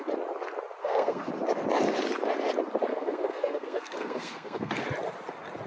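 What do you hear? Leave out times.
Footsteps crunching and rustling through dry twigs, branches and leaf litter.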